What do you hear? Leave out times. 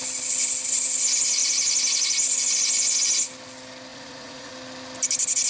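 Metal clicks and knocks of a tool holder being fitted to a lathe's quick-change toolpost.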